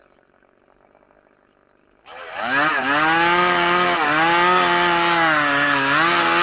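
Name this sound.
chainsaw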